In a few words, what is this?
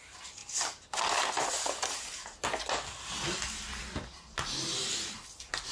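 paper sheet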